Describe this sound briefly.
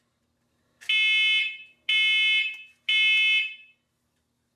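Photoelectric smoke alarm sounding in the temporal-three fire pattern: three high-pitched beeps, a pause.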